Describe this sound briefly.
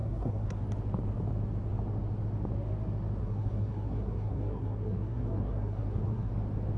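A steady low mechanical hum runs unchanged under faint outdoor background noise, with only a few faint scattered clicks.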